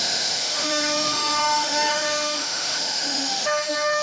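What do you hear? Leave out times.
CNC router spindle cutting wood: a steady high-pitched whine over a hiss from the bit chipping through the timber.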